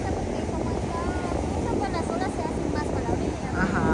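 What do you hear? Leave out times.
Steady rush of ocean surf breaking on the beach, mixed with wind buffeting the microphone.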